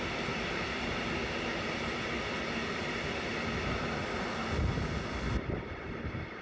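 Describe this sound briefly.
Freight train of open coal wagons rolling past at speed: a steady loud rumble of wheels on rail with ringing tones.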